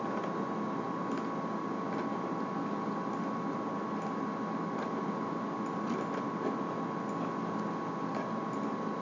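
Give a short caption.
Steady background hiss with a faint, steady high tone running through it, and a few faint clicks.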